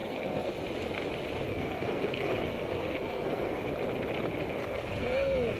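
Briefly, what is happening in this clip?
Wind rushing over the camera microphone on a fast mountain-bike descent of a gravel road, with the rumble of tyres on gravel.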